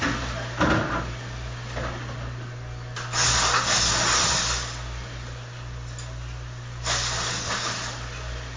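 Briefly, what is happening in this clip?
A commercial pre-rinse spray hose at a stainless steel sink, let off in repeated short bursts of spraying water, with dishes and utensils clattering in between. A steady low hum runs underneath.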